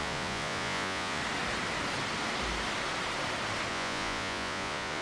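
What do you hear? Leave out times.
Sea surf washing onto a rocky shore.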